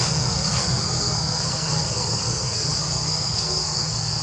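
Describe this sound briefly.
Steady, high-pitched chorus of insects buzzing without a break, with a few faint clicks here and there.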